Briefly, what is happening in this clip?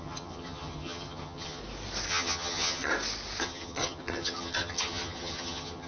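Metal spoons and forks clinking and scraping against plates as two people eat, in short irregular clinks.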